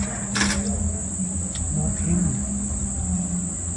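Steady high-pitched chorus of night insects, with a low hum beneath it and a brief knock about half a second in.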